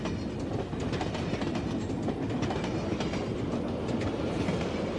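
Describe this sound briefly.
Railway carriage in motion, heard from inside the compartment: a steady low rumble of the running train with the clickety-clack of wheels over the rail joints.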